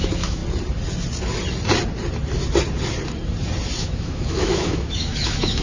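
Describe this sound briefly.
Dry, dusty sandy dirt being squeezed, crumbled and sifted through fingers: irregular soft crunches and hissing trickles of falling grains.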